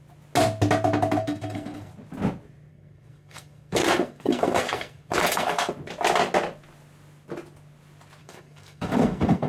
CRUSHING PLASTIC BOTTLES
Plastic bottles being crushed underfoot and placed in recyling bin
crackle, crunch, rustle